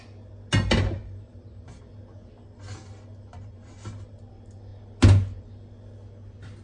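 Bowls and dishes being picked up and set down on a stainless steel kitchen counter: a double knock about half a second in and another sharp knock about five seconds in, with lighter clicks and rustling between, over a steady low hum.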